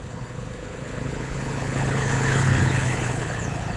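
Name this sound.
songbird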